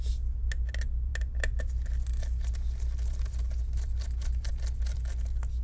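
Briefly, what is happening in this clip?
Scattered small clicks and light scrapes of plastic and metal laptop parts being handled while a plastic cover is taken off over the heatsink, over a steady low hum.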